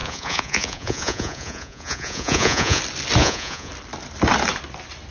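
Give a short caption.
Clear plastic shrink-wrap being torn off a cardboard box and crumpled in the hand: an irregular crinkling with a few sharper crackles.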